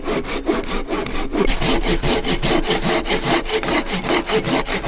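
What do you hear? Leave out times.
Silky Big Boy folding hand saw cutting through a fallen log in quick, even strokes.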